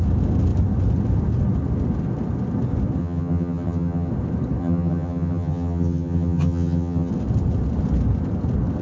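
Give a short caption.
Steady low rumble of a car travelling at road speed, heard from inside the cabin.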